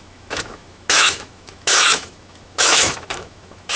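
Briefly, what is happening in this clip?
Magazine-page paper wrapping being torn and pulled apart by hand.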